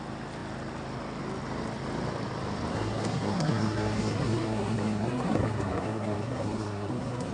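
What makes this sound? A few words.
flowing water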